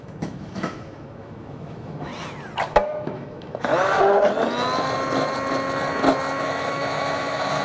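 A few clinks of a steel pot being handled, then, about three and a half seconds in, a hand-held immersion blender starts up. Its pitch settles down just after it starts and it then runs steadily, frothing a beurre blanc sauce in the pot.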